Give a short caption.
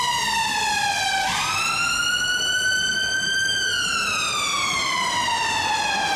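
Road traffic.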